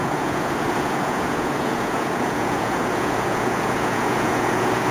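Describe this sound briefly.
Steady wash of distant road traffic heard from high above, an even rushing noise with a low steady hum under it.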